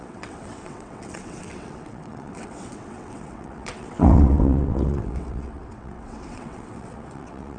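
Steady low room hum, broken about four seconds in by a sudden heavy thump that dies away over about a second and a half.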